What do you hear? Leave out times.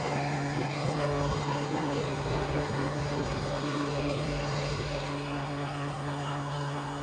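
Small electric water pump motor running with a steady hum.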